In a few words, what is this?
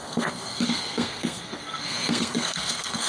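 chinchilla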